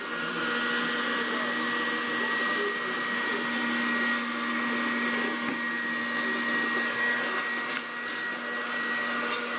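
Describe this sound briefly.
Homemade plastic-bottle vacuum cleaner running: a 12 V DC motor spinning a tin-lid fan, driven from a 20 V laptop charger, giving a steady whine.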